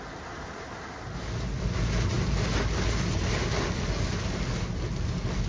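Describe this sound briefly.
Heavy thunderstorm rain falling steadily.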